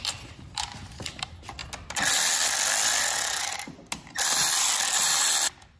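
Light clicks and taps of bolts being handled, then a Milwaukee cordless electric ratchet running twice, about a second and a half each time, as it drives bolts down snug.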